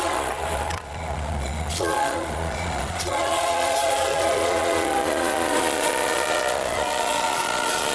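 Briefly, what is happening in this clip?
Diesel freight locomotive's air horn sounding as the train approaches: short blasts.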